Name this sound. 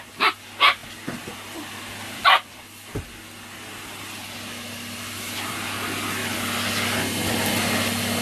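dog bark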